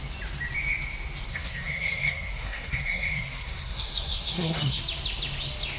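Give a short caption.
Small birds singing and chirping.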